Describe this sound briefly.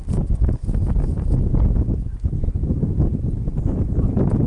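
Wind buffeting the microphone: a loud, gusty low rumble that swells and drops unevenly.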